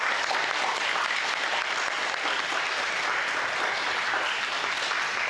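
Applause from a group of onlookers, starting suddenly and continuing steadily with dense, rapid clapping.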